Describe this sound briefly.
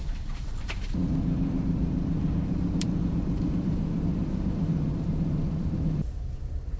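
Ram ProMaster van driving, heard from inside the cab: a steady low rumble of engine and road noise.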